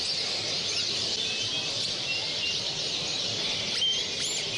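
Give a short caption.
A hall full of caged show finches (goldfinches, canaries and their hybrids) singing together in a dense, continuous chorus of overlapping chirps and trills, over a low background murmur.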